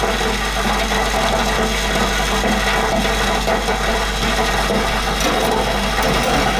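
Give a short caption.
Cleaning liquid poured from a plastic jug into the stainless tank of an ultrasonic cleaner.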